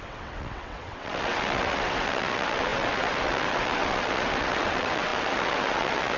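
Steady rush of white water over river rapids, starting abruptly a little over half a second in. Before it, there is wind on the microphone with a low rumble.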